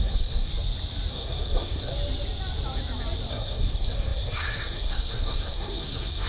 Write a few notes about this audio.
Cicadas and Birds sound, Near the airport runway, take off, Many people are watching the plane